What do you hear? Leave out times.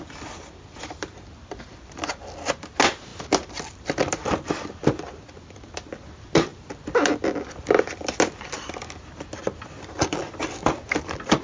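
Cardboard toy box being opened by hand: the packaging tearing and crinkling, with scattered sharp snaps and clicks.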